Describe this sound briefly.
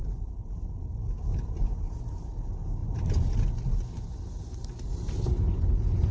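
Low rumble of a car's engine and tyres heard inside the cabin while driving downhill on a narrow mountain road, swelling and easing gently, with a few faint clicks and rattles.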